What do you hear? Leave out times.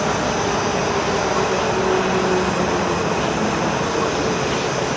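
Two coupled WAG-5HA electric freight locomotives running light and approaching from a distance: a steady hum and rumble of the locomotives and their wheels on the rails, with faint bird chirps over it.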